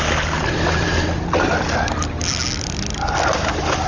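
A hooked snook splashing at the water's surface close in, a few short splashes over a steady low background hum.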